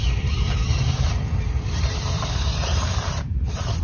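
Hobby Plus CR-18 1/18-scale RC crawler's small electric motor and gears whirring as it crawls over rock, over a steady low rumble. The higher hiss breaks off briefly about three-quarters of the way through.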